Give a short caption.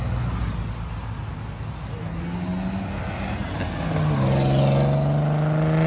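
Car engines accelerating past on the road. The loudest is one car's engine pulling hard close by.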